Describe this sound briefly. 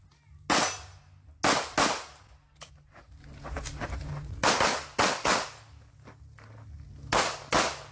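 .45 calibre pistol fired in a rapid string of about a dozen shots, mostly in quick pairs with short gaps between groups, as in a practical-shooting course of fire.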